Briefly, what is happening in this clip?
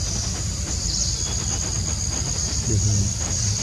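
Steady high-pitched insect chorus.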